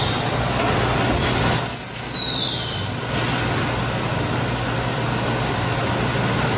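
Sausage packaging machine running with a steady hum. About two seconds in there is a brief high whistle that falls in pitch.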